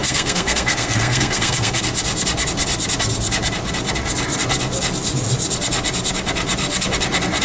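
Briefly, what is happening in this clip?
Felt-tip marker scratching faintly on paper in quick, short back-and-forth strokes, colouring in a small area.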